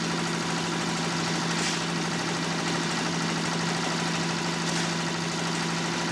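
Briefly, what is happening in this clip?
Engine of a portable drum concrete mixer running steadily, a constant even hum, with a few faint knocks now and then.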